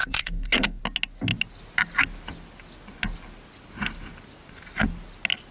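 Irregular knocks and clicks of a just-caught small fish being handled in a plastic sit-on-top kayak: a quick cluster in the first second, then single knocks about once a second.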